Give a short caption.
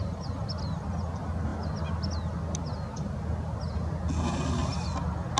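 Birds chirping.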